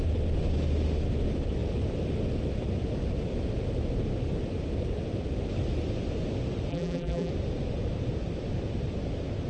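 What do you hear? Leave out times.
Steady rushing noise of river current running over rapids, an even hiss over a low rumble.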